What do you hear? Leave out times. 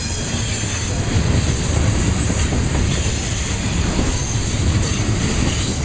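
Covered hopper cars of a grain train rolling past, a steady heavy rumble of steel wheels on rail with faint high wheel squeal coming and going.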